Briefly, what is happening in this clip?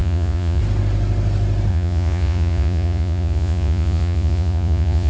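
Tour boat's engine running steadily under way, a loud low drone mixed with the rush of water and wind past the hull.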